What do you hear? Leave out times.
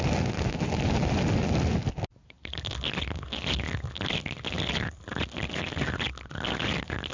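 A black cotton swab poking and scratching into white foam pieces placed over a pair of microphones, giving dense, close-up crackling scratches.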